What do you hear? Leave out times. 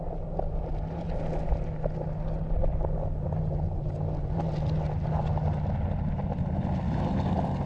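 Mercedes G-Class's twin-turbo V8 engine running under load on a gravel track.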